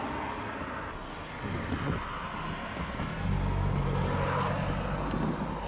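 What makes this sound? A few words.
car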